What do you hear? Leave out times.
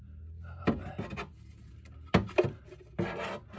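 Clicks, knocks and scraping of a car alarm siren being handled and seated in its metal bracket inside the wheel arch.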